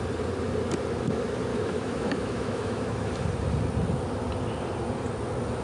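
Honey bees buzzing in a steady hum around an opened hive, with a few faint clicks in the first half.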